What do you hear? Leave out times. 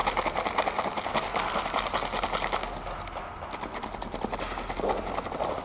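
Thin clear plastic crackling and clicking in rapid runs, in several bursts, as a plastic cup's dome lid is worked off and a plastic sauce pouch is handled.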